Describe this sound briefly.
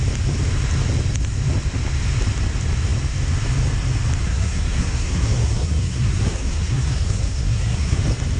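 Wind buffeting the microphone on a moving motorcycle: a loud, steady low rumble with a hiss above it.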